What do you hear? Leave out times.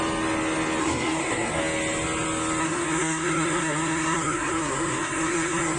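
Yamaha 40 hp outboard motor running steadily at cruising speed, driving a small passenger speedboat, with water rushing past the hull and wake.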